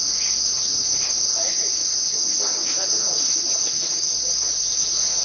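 Loud, steady, high-pitched drone of a chorus of insects, unbroken throughout.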